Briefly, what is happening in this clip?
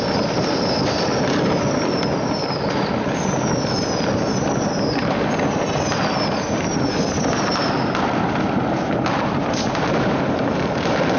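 New Year's Eve fireworks going off all around: rockets and firecrackers make a continuous din of overlapping bangs and crackles.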